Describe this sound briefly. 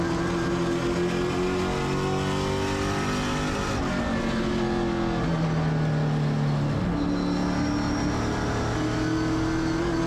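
Race car engine at race pace.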